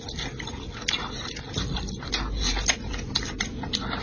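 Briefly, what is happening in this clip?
Close-miked eating: a person chewing soft braised fish, with frequent short wet mouth clicks and smacks, over a steady low background noise.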